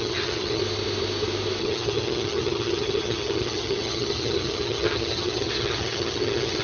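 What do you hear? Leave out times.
Sandblast gun in a blast cabinet hissing steadily as compressed air and abrasive stream onto the painted metal housing of a coffee grinder, stripping it to bare metal, over a steady low hum.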